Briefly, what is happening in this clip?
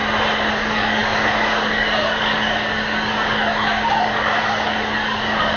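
Handheld hair dryer running steadily, a rush of air with a steady low motor hum, blowing on hair as it is brushed through.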